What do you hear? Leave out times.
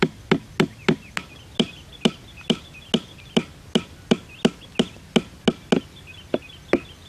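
Hammer striking the tops of wooden stakes, driving them into sandy ground: several runs of sharp knocks.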